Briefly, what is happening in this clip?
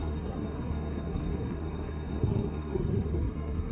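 John Deere 710D backhoe's diesel engine running steadily.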